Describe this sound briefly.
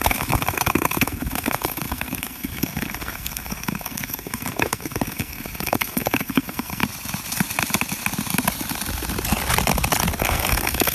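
Nordic touring skate blades scraping and gliding over thin, clear natural lake ice.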